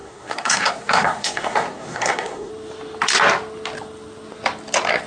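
Irregular clicks and knocks of a webbing strap and its metal clips being handled against a drum's chrome lugs, starting about half a second in, the loudest knock about three seconds in.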